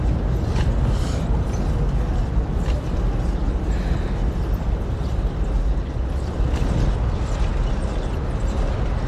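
Steady rumble of wind and road noise from a moving bicycle.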